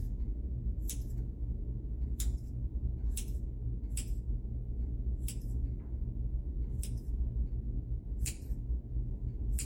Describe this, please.
Sound effects > Objects / House appliances
OBJOffc-Samsung Galaxy Smartphone, MCU Tiny Scissors, Snipping Nicholas Judy TDC
Tiny scissor snips.